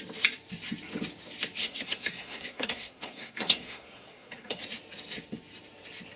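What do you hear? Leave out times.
Small brush scrubbing the inside of a Wolf air compressor's cylinder head, wet with Coca-Cola, to clean out the dirt inside.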